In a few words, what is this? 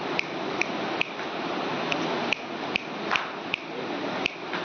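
tapping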